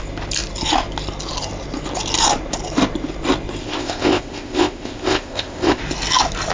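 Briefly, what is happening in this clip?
Close-miked chewing of powdery freezer frost.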